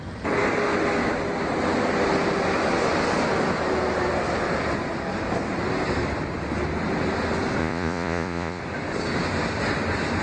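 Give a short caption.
Freight train of covered hoppers and tank cars rolling past a road crossing: a steady, loud rumble of wheels on rail. A faint wavering tone comes and goes.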